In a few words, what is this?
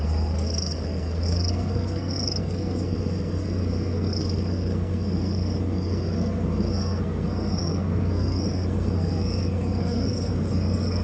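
insect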